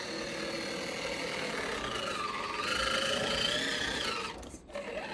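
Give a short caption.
Electric motor and gearbox of a remote-control toy Land Rover driving, a whine that rises and falls in pitch with the throttle.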